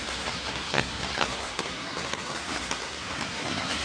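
Steady rain falling on wet cobblestones and pavement: an even hiss dotted with scattered drop ticks.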